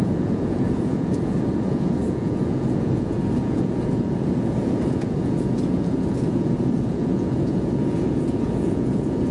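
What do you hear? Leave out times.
Cabin noise inside an Airbus A320neo climbing out after takeoff: the engines and airflow make a steady low roar with a faint steady whine on top.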